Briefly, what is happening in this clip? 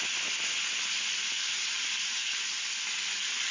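Masala-coated slices of elephant foot yam sizzling steadily as they shallow-fry in hot oil in a pan.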